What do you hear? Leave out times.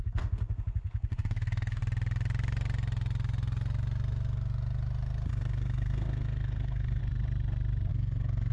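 ATV engine running as the four-wheeler tows a loaded trailer through deep snow.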